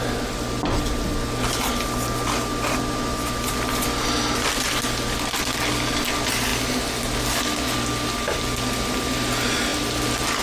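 A stainless frying pan knocks once on a glass-top electric stove about half a second in. After that come faint, scattered crackles of butter frying perch roe on low heat, over a steady low hum.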